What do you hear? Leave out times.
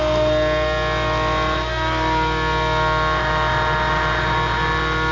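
Router spinning a bearing-guided flush-trim pattern bit in a router table, a steady whine, while a hard-maple workpiece is fed along the template.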